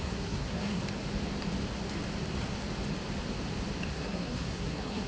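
Steady room tone: an even hiss with a continuous low hum and a few faint ticks.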